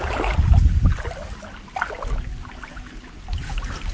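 Soft water sounds at the edge of a reed bed, with rod-handling noise and a low rumble on the microphone about a second in, during a short underhand cast.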